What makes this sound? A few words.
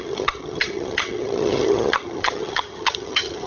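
hammering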